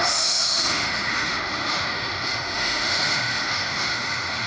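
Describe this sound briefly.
Radio-controlled model jet's engine whining as it flies past, the whine fading and dropping slightly in pitch as the jet moves away.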